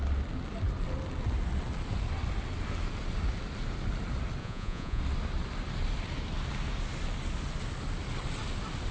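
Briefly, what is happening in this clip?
Rainy city street ambience: a steady hiss of rain on an umbrella and traffic on wet roads.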